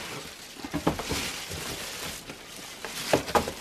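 Packaging being handled as a boxed kitchen appliance is lifted out: rustling and crinkling of a plastic bag and cardboard, with a few sharp knocks, most of them near the end.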